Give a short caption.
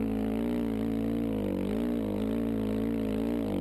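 Dirt bike engine pulling under load up a steep hill, its pitch rising and falling with the throttle.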